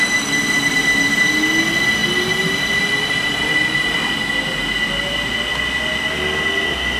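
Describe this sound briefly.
ÖBB Talent electric multiple unit pulling away, its traction drive giving a whine that rises steadily in pitch as it accelerates, over a low rumble and steady high tones, the whole growing fainter as it moves off.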